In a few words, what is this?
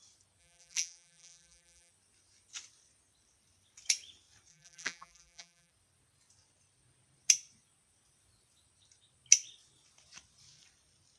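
pruning shears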